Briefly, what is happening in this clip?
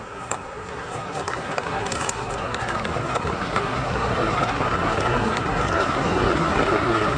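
Wind rushing over the microphone of a handlebar-mounted camera on a moving bicycle, mixed with tyre rumble on a dirt road, with a faint steady whine.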